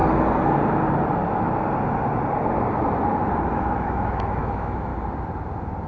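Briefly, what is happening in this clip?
Road traffic going by.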